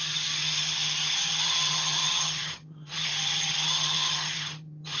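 Speed Hex FlipOut 2nd Gen articulating electric screwdriver running free, its motor and gears whirring with a whine that steps up in pitch as the trigger is pressed further: coarse variable speed with a few distinct steps rather than a smooth range. It stops briefly twice, about three and five seconds in, and starts again each time.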